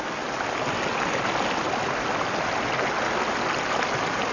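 Small stream flowing steadily, an even rush of water.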